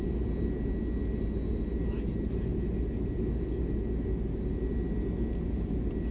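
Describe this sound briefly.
Jet airliner cabin noise in flight: a loud, even rumble of the engines and airflow, with a thin steady high whine above it.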